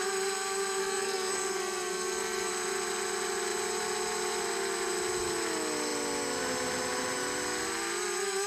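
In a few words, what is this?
quadcopter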